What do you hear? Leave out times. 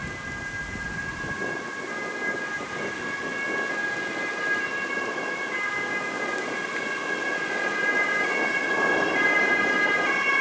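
A Scania fire truck driving past, its engine and tyres making a steady rumble.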